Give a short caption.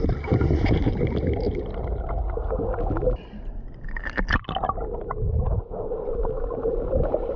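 Underwater sound picked up by an action camera during snorkeling.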